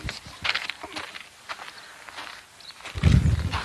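Footsteps walking over dry dirt and sparse grass: a few faint, irregular steps, then a brief, louder low rumble about three seconds in.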